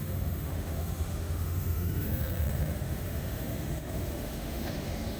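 Twin electric motors and propellers of an RC Cessna 421 model running at low power as it taxis, over a steady low rumble.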